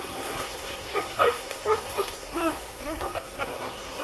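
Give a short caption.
Newborn Lagotto Romagnolo puppies, six days old, squeaking and whimpering while they nurse.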